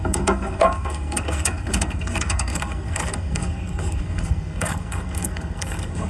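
Screwdriver turning the worm screw of a hose clamp to loosen it from an air-filter intake, making a run of small, irregular clicks over a low steady hum.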